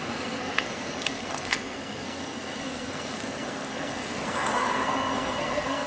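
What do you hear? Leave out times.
An air drill's seed-delivery system running, a steady fan-driven hum and hiss, with a few light clicks as a metal rod is worked in a plugged seed hose.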